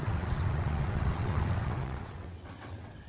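A few short, faint songbird chirps over a steady low outdoor rumble that drops away a little over one and a half seconds in.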